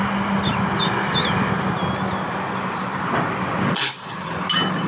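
A single shot from a Reximex Throne Gen-2 PCP air rifle in .177 (4.5 mm), a sharp crack about four seconds in, followed under a second later by a fainter click.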